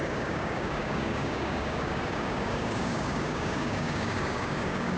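Steady road traffic noise, vehicles running past, with a slight hissy swell about three seconds in.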